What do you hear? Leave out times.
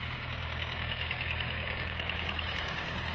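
Vintage tractor engines running at low revs as tractors drive past one after another, a steady low engine note with scattered sharp ticks.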